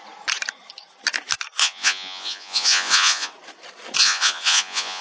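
A run of sharp clicks and crackles in irregular clusters, about one cluster a second, with short quiet gaps between them.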